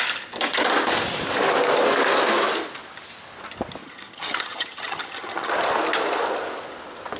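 Crunching and rustling footsteps on dry grass and fallen leaves, with a few sharp clicks and knocks.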